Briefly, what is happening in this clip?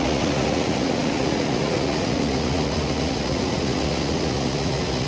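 Diesel-hauled passenger train moving slowly past: a steady rumble of the coaches and engine drone.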